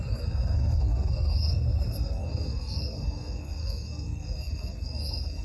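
Night insect chorus of crickets: a steady high trilling in several pitches, one part swelling and fading about once a second. Under it runs a low rumble, loudest a second or two in.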